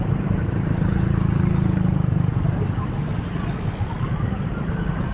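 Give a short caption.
Dense city road traffic.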